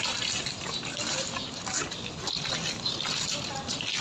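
Footsteps crunching on loose gravel, about two steps a second.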